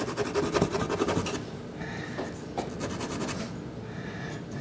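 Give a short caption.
Sennelier soft pastel stick scratching and rubbing across Sennelier La Carte pastel card in quick back-and-forth strokes.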